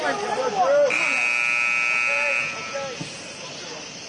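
A buzzer sounds once, about a second in: a steady, high, single tone lasting about a second and a half, then cutting off sharply. Players' shouts come just before it.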